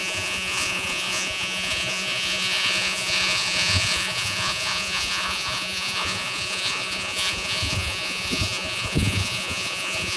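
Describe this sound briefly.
High-pressure washer (jet pump) running with a steady whine while its water jet hisses against a banana and concrete blocks.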